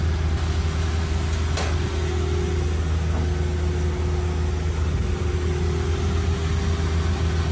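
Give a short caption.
Crane barge's engine running steadily with a low, even hum.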